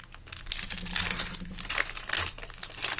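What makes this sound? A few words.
card pack wrapper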